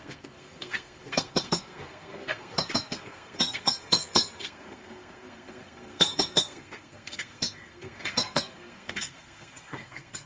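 Loose steel engine bolts and small metal parts clinking against each other as they are handled, in short runs of sharp clinks several times.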